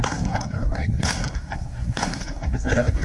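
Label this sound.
shotgun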